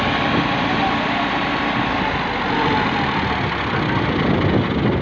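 Two Ford tractors' three-cylinder diesel engines running hard as they strain to pull a heavily loaded trolley bogged in soft soil.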